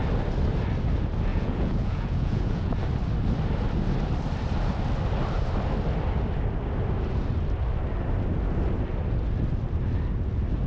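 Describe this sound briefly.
Wind buffeting a skier's camera microphone in a heavy, steady rumble, with the hiss of skis sliding over chopped-up snow.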